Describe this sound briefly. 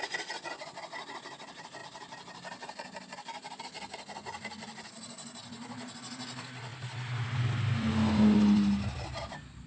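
Fine whetstone scraped back and forth in rapid strokes along the curved steel blade of an egrek, an oil-palm harvesting sickle, honing the edge.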